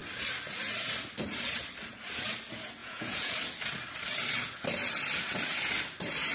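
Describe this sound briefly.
Small remote-control toy car's electric motor and gears whirring and clattering as it drives across a hardwood floor. It runs in spurts.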